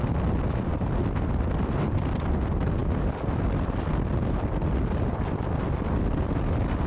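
Steady wind buffeting the microphone on a moving motorcycle taxi, with the motorcycle's engine running beneath it.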